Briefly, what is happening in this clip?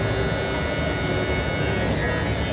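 Electric hair clippers running with a steady buzz while trimming a fade.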